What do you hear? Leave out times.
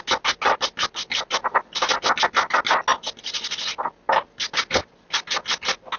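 Rough rubbing strokes by hand against the rusty steel of a hammer head clamped in a vise, scouring off rust.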